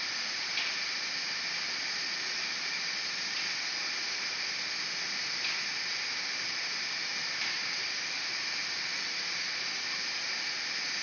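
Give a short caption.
Electrostatic disk-bell paint spraying system running in its spray booth: a steady loud rush of air with a high whine, and a few faint clicks now and then.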